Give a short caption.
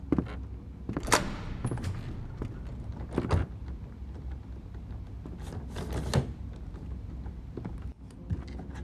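Scattered thuds, knocks and clicks of a bag and doors being handled, over a low steady hum.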